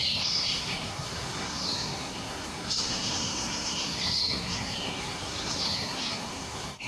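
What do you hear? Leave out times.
Hawaiian forest songbirds calling: a dense, continuous run of short high chirps and brief trills, several birds overlapping.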